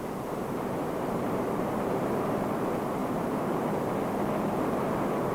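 A steady roar of rushing air, swelling over the first two seconds and then holding level.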